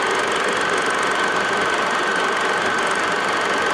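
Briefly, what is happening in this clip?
Steady mechanical running noise of a film projector, an even whir with a constant high-pitched whine, heard in place of any game sound on the old silent football film.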